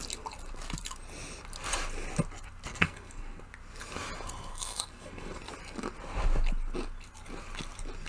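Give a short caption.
Close-up chewing and crunching of fried fast food, Burger King onion rings and chicken nuggets, in irregular bites, with a couple of sharp clicks along the way.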